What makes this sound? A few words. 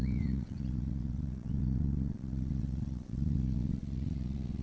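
cat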